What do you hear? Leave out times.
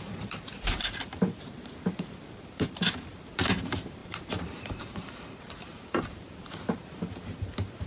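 Scattered small clicks and taps of hands working on an opened tablet's frame and housing while pressing adhesive strips into place.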